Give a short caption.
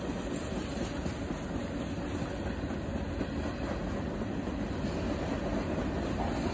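Freight train cars rolling past below.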